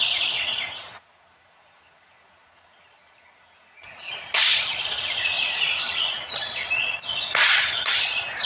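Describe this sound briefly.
Wild birds singing, with high trilling phrases in several short stretches broken by silent gaps.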